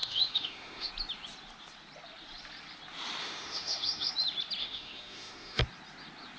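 A small songbird singing faintly, two quick phrases of high chirps that each fall in pitch, with a single sharp click about five and a half seconds in.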